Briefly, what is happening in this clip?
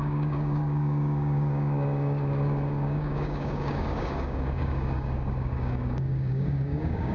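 Jokkis race car's engine heard from inside the stripped cabin, running hard at high revs.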